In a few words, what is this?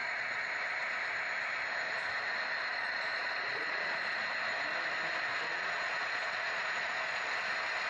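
model train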